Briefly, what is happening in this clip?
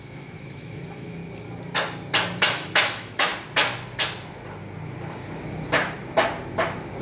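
Sharp knocks in two runs.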